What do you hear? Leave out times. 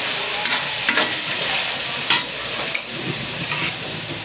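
Scallops in coconut-milk sauce with water spinach sizzling and spattering in a pan while a spatula stirs them, scraping and tapping against the pan at irregular intervals.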